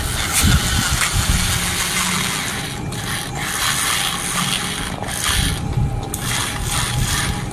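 Fire burning on the plastic front of a toy RC car: a continuous rushing hiss with a low rumble, broken by scattered crackles and pops.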